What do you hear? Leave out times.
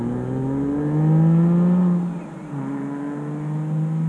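Car engine accelerating hard through the gears. Its pitch climbs.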